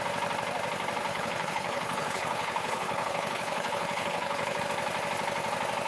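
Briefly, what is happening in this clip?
Small tractor engine running steadily while towing an air-blast orchard sprayer, its large rear fan blowing spray mist; an even, unbroken mechanical drone with a steady hum in it.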